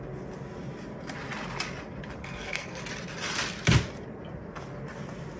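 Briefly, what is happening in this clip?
Plastic filament spools being handled: scattered knocks and clicks as spools are picked up and set down.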